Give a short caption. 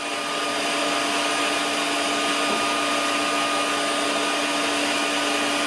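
Bosch benchtop table saw starting up and ripping a wooden board at a 45-degree bevel, its motor whining steadily over the cutting noise.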